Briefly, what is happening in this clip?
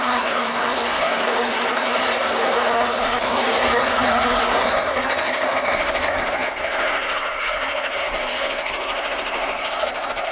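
Electric round-knife cloth cutter running steadily, its spinning blade cutting through layered fabric: a constant motor hum with a hiss, the hum's pitch shifting slightly as the load changes.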